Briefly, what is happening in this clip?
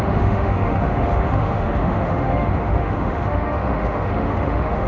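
Steady rumble of city road traffic, with faint indistinct voices.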